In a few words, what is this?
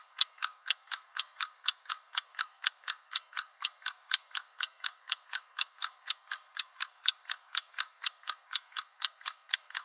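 ticking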